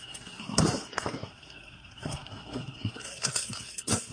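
Leather work boots shifting and scuffing on loose gravel, a few irregular crunches, the loudest about half a second in. Under them runs a steady high buzz of insects.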